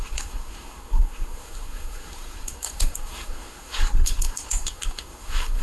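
Fingertips patting and tapping sunscreen into facial skin close to the microphone: a quick, uneven run of soft, moist clicks, busiest in the middle, with a few low bumps.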